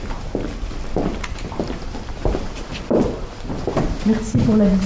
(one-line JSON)
{"title": "Agnès - Salle de classe / Travexin, France - Agnès salle de classe", "date": "2012-10-21 15:00:00", "description": "Agnès revient dans l'ancienne école, lieu de son enfance.\nDans le cadre de l’appel à projet culturel du Parc naturel régional des Ballons des Vosges “Mon village et l’artiste”", "latitude": "47.94", "longitude": "6.83", "altitude": "576", "timezone": "Europe/Paris"}